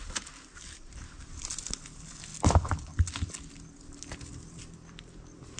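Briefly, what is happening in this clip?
Footsteps on stony, grassy ground.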